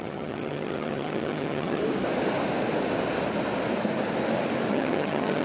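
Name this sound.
river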